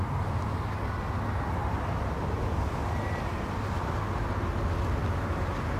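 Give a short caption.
Steady low rumble of vehicle traffic on a suspension bridge deck.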